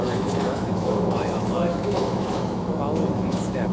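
A person's voice speaking over a steady low hum and background noise.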